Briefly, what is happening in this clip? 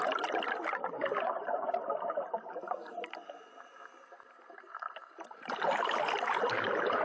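Scuba regulator exhaust bubbles heard underwater.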